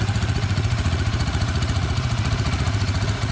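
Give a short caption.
Modified Yamaha FZ150i single-cylinder engine, fitted with a 63 mm big-bore block, idling steadily with a fast even exhaust pulse.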